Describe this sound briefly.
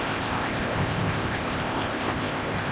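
Steady rain falling.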